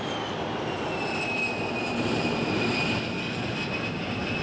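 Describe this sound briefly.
A-10 Thunderbolt II's twin TF34 turbofan engines during a low pass, a steady jet noise.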